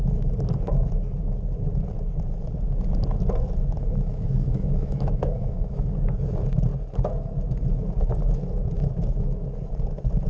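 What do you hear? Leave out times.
Wind buffeting the microphone: a steady, uneven low rumble, with faint scattered clicks over it.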